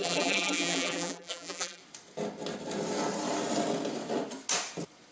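Knife blade drawn along a steel ruler, slicing through a sheet of printed paper: two long cutting strokes with a few small clicks between, then a sharp tap of the ruler or knife about four and a half seconds in.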